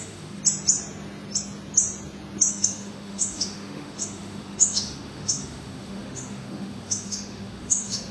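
European goldfinches at a nest of chicks giving short, high chirps that fall in pitch, about two a second, stopping shortly before the end. A faint steady hum runs underneath.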